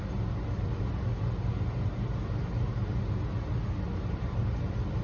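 Steady low machine rumble, with faint sharp snips of grooming scissors trimming the hair around a dog's paw every second or so.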